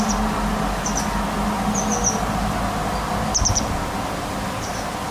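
Small songbird giving short, very high double and triple chirps about once a second, over a low steady hum that fades about halfway through. The loudest chirps come with a soft low thump about two-thirds of the way in.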